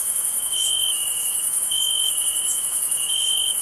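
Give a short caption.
Night crickets chirping.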